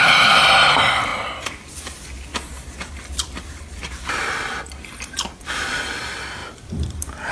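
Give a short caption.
Close-miked eating of spicy cup ramen noodles.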